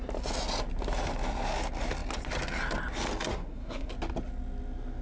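A cardboard box and a clear plastic blister tray being handled and pulled apart: irregular rustling, scraping and light plastic clicks.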